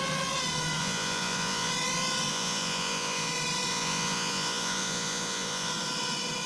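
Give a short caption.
Self-built FPV racing quadcopter's brushless motors: their whine swings down and up in pitch as it comes down.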